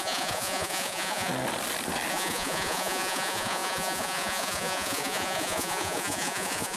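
A horse walking under a rider on a trail, with steady rustling noise throughout and a few faint hoof thuds.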